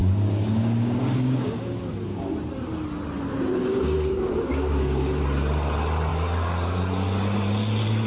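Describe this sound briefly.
A rally truck's diesel engine accelerating hard on a special stage.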